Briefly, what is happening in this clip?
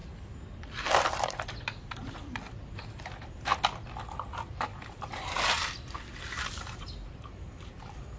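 Small gravel stones being scraped up by a red plastic toy bulldozer's blade and tipped into a plastic toy dump truck's bed.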